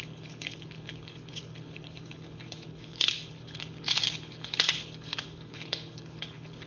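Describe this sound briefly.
A Pembroke Welsh Corgi chewing a dehydrated duck foot.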